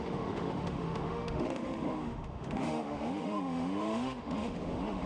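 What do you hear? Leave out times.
Suzuki RM125 motocross bike's two-stroke single-cylinder engine ridden hard on a dirt track, its pitch repeatedly climbing and dropping as the rider accelerates, shifts and backs off for corners.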